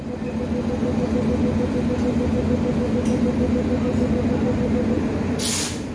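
Indian Railways WAP-4 electric locomotive hauling a passenger train slowly out of the station past the platform: a steady hum over the rumble of wheels on rails. A brief hiss comes about five and a half seconds in.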